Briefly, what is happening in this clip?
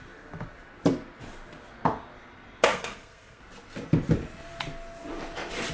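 Handling of a Panini Immaculate trading-card box: the cardboard sleeve slides off and the black metal tin is opened, giving a run of sharp knocks, clicks and scrapes.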